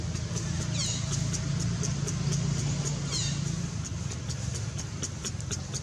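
Two short, high squeaks from a macaque, each falling steeply in pitch, about a second in and again a little past three seconds. They sit over a steady low rumble, with scattered faint ticks.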